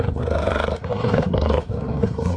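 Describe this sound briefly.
Big cat roaring and growling.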